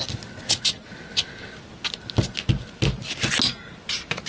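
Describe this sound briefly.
Paper and cardstock being handled on a cutting mat: light taps and rustles.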